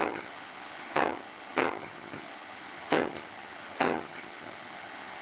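Strips of an end-grain hardwood board (walnut, purpleheart and maple) being flipped and set down against each other on a wooden workbench: six sharp wooden knocks spread over about five seconds, then only a steady low background hum.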